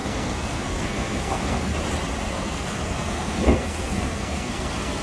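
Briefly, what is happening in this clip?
Steady loud rushing of the Rhine Falls' water.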